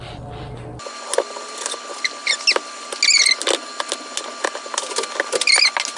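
A chef's knife cutting through a peeled mango: scattered sharp knocks and taps as the blade hits the board, with short high squeaks among them, the loudest coming a few seconds in.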